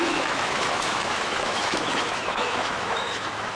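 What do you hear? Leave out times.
Doves or pigeons cooing.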